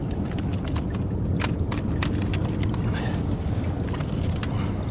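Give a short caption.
Large mussel shells clicking and cracking against each other as gloved hands grip and twist them off a rock, over a steady low rumble.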